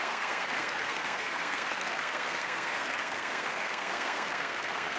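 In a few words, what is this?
applause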